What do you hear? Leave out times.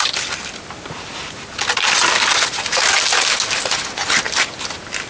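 Crunching and clicking of charred wood pieces being handled and set upright in a stone fire pit.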